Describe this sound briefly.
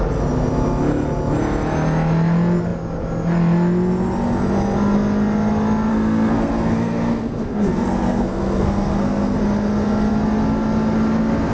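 Classic racing car's engine heard from inside the cockpit under hard acceleration.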